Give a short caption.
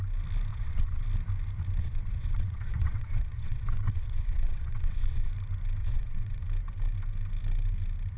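Low, steady rumble of a city bus driving, its engine and road noise picked up by a GoPro mounted outside on the front of the bus.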